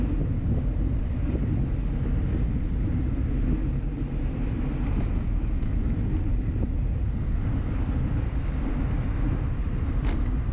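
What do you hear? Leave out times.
Wind buffeting the microphone of a GoPro on a moving bicycle, a heavy steady rumble.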